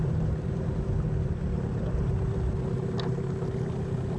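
A small boat's motor idling with a steady hum, under wind and water noise. There is one brief high squeak about three seconds in.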